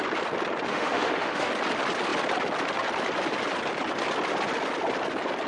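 Steady loud rush of wind and road noise from a car moving along a road, the microphone held out of the open side window.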